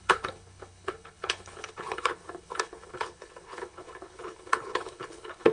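Irregular small clicks, taps and light rattles of hands handling a screwdriver and the mixer's metal case on a wooden workbench, with a sharper click about five and a half seconds in as the screwdriver meets a bottom-panel screw.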